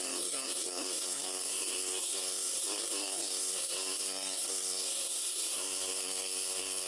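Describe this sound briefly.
Micro piston air engine running at high speed on compressed air from a beer-can air tank: a steady buzzing hum over a loud hiss of air. It starts suddenly and holds an even pitch, with a few brief dips in speed.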